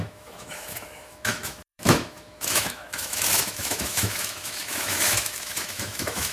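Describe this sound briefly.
Rustling and crinkling on a worn microphone, with scattered clicks, as its tangled cord is freed.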